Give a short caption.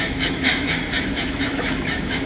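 Swimming-pool water splashing and lapping close to the microphone at the surface.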